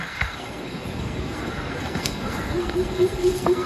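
Footsteps on a rocky forest trail, with faint knocks throughout. From about three seconds in, an animal gives a run of low, evenly repeated hoots on one pitch, which the hikers take for a monkey.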